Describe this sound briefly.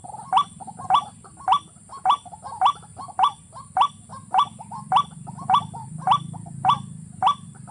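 White-breasted waterhen calling.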